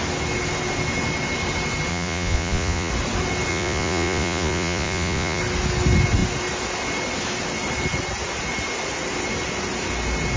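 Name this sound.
machine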